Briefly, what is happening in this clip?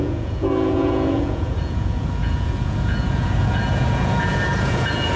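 Approaching CSX freight train led by GE diesel locomotives, its rumble growing louder as it nears.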